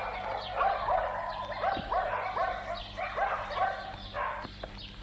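A dog barking rapidly and repeatedly, about three barks a second, easing off near the end as a few sharp knocks come through.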